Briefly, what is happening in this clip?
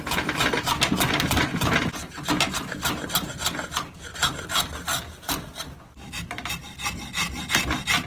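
A long flat file scraping back and forth across a hickory axe handle held in a vise, in quick, steady strokes.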